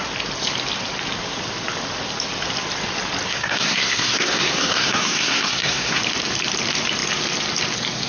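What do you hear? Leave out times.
Marinated chicken pieces deep-frying in hot oil: a steady crackling sizzle full of small pops.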